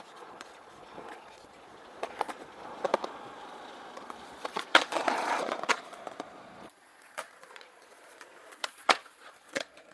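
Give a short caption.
Skateboard wheels rolling over concrete, broken again and again by sharp clacks of the board popping, flipping and landing.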